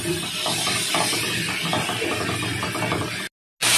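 A spatula stirring and scraping long beans and tomato in a frying pan with a little water, at about four or five strokes a second. Near the end the sound cuts out briefly, and a louder, steady sizzling hiss from the pan follows.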